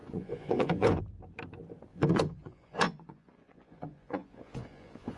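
Wooden gate with an iron ring-handle latch being opened by hand: sharp metal clicks and wooden knocks, a cluster about half a second in, then two louder single clacks near the middle and a few softer ones after.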